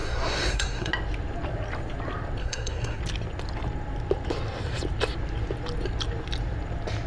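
Close-miked eating sounds: scattered wet mouth clicks, chewing and small crackles as meat is pulled off a roasted head by hand and eaten. There is one sharp click about half a second in, over a steady low hum.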